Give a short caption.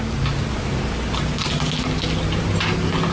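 Close-up chewing and gnawing on a piece of fried chicken near the bone and cartilage, with wet mouth sounds and a few sharp crunchy clicks.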